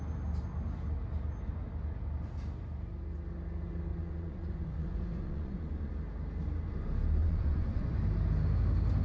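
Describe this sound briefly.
Scania N230UD double-decker bus, with its nine-litre five-cylinder diesel and ZF Ecomat automatic gearbox, heard from inside the passenger saloon while driving.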